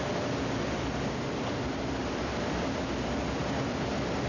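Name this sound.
machinery hum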